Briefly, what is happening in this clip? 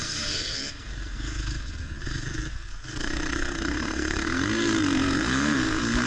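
Motocross dirt bike engine being ridden around a track, the revs climbing and dropping over and over as the throttle is worked.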